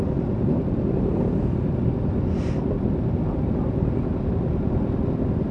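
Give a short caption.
Motorcycle engines idling in a steady low rumble.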